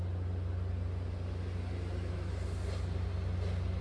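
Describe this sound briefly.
Train on the line: a steady low drone that slowly grows louder.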